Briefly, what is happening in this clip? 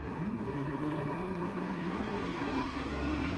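A 2012 Gillig Low Floor hybrid bus, with a Cummins ISL9 diesel and Voith DIWAhybrid drive, pulling away from a stop and accelerating.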